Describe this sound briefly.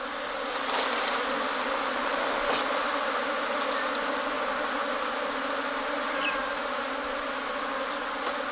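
A honey bee swarm buzzing in a steady, dense hum, the bees stirred up as their cluster on the branch is brushed by hand into a hat.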